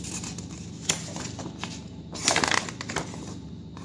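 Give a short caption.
A folded paper instruction manual being unfolded and handled.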